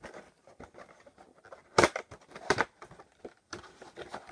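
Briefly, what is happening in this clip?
Packaging of a Pokémon TCG Garchomp-EX collection box being torn open and pulled apart: irregular rips, plastic crinkles and clicks.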